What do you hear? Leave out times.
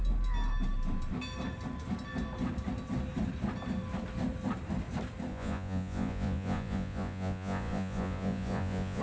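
Steam locomotive passing close.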